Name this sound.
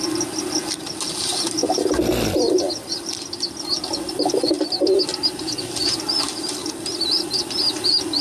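pigeon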